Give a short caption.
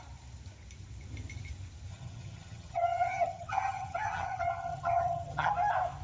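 Hunting dogs, beagles among them, yelping and baying in quick clusters of short high cries.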